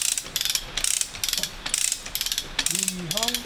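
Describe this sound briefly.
Hand-ratcheting cable puller (come-along) being worked to tension a steel zipline cable.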